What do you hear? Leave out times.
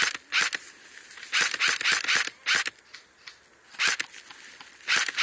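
Airsoft rifle firing as covering fire: rapid sharp shots in five short strings of about four to seven shots each.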